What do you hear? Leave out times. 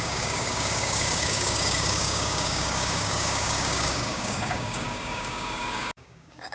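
1998 Mack E7-300 inline six-cylinder diesel engine running steadily on a test stand during its test run.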